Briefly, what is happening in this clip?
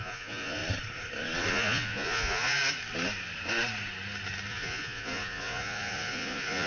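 Dirt bike engine revving up and down as the rider rides a rough trail, with a few sharp knocks.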